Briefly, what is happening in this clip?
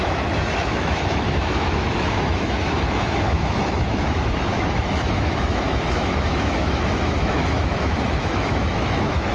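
Multiple rocket launchers firing a salvo, rockets leaving in quick succession: one continuous rushing noise over a heavy low rumble, with no separate shots standing out.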